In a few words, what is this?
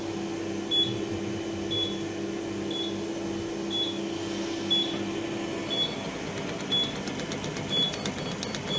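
laser cutter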